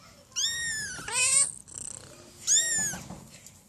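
Young kitten meowing: three high-pitched meows, the first two back to back about half a second in, the third near three seconds in.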